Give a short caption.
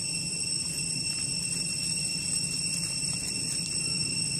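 Outdoor ambience.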